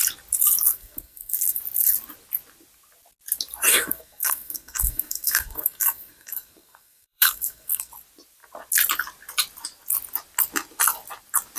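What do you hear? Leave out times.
A person eating khichuri by hand close to the microphone: wet chewing and mouth sounds in irregular clusters with short pauses, and crunching bites of fried vegetables.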